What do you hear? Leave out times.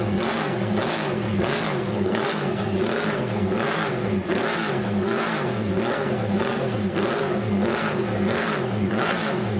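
MV Agusta three-cylinder four-stroke racing motorcycle engine being warmed up while standing still, blipped on the throttle over and over so the revs rise and fall in quick, regular pulses without a pause.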